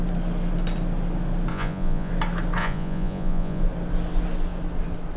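Steady low machine hum from the running Agilent 6890 gas chromatograph and the lab's equipment, with a few light clicks and clinks of small hard objects being handled about a half, one and a half and two and a half seconds in.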